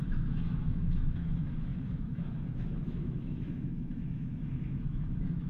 Utena, Lithuania, fence/wind
warehouse fence. contact microphone + electromagnetic antenna.
1 November, 17:20